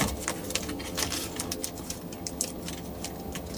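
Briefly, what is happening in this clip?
Blue painter's tape crinkling and rustling as it is wrapped and pressed by hand around small posts, a run of many small, irregular crackles, over a steady low hum.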